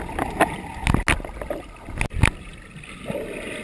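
Muffled underwater water movement picked up by a camera in a waterproof housing, with five sharp clicks at uneven spacing in the first two and a half seconds, then only the steady wash.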